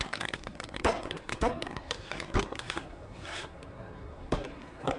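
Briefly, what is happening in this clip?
Fireworks going off: a steady run of crackling pops and sharp bangs from a spark fountain and small aerial shells.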